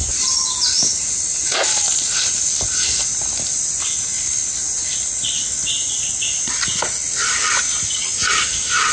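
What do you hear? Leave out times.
A hand rubbing and crumbling damp finger millet flour in a metal bowl.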